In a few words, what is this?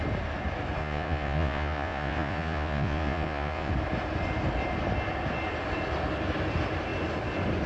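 freight train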